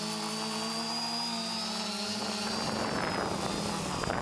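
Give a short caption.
Small camera drone's motors and propellers whining at a steady pitch.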